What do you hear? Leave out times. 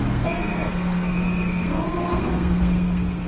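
Steady low drone of a ferry's machinery on the vehicle deck: a deep hum with overtones.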